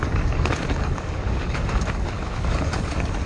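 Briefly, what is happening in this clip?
Mountain bike riding fast down a dry dirt singletrack: wind buffets the action camera's microphone in a steady low rumble, and the tyres run over dirt, rocks and dry leaves. The bike rattles and clicks sharply over the bumps.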